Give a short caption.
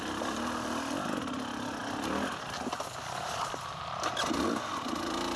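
KTM 300 EXC's two-stroke single-cylinder engine, revving up and down as the dirt bike is ridden, with a few sharp knocks along the way.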